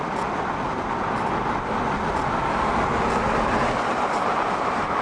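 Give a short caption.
Steady road and tyre noise of a car cruising on a freeway, heard from inside the car.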